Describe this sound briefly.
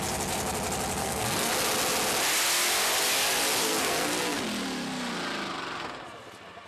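Drag car engine held at high revs through a long burnout, so loud close up that the recording distorts.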